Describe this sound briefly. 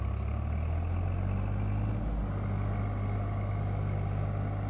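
Swaraj 744 FE tractor's three-cylinder diesel engine running while pulling a trolley loaded with sand.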